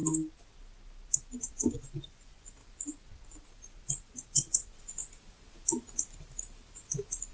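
Computer keyboard typing: light key clicks in irregular short runs.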